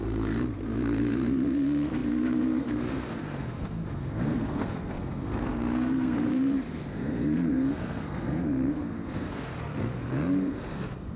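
Motocross dirt bike engine revving hard and easing off through a lap of a dirt track, its pitch rising and falling again and again as the throttle is opened and closed and the rider shifts.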